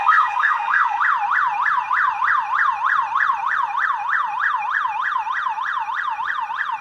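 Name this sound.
burglar alarm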